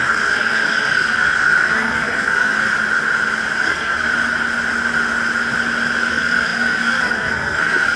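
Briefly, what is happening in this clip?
Jet ski running steadily at cruising speed: an even engine whine with no revving, over rushing water and wind noise.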